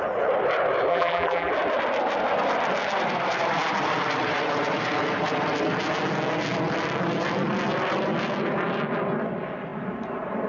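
Saab JAS 39C Gripen's single Volvo Aero RM12 turbofan running hard as the jet flies its display close overhead. It is a loud jet rush that sweeps in tone as the aircraft passes, crackling through the middle, then eases briefly about ten seconds in and swells again.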